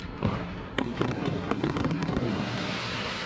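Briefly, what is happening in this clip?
Fireworks going off.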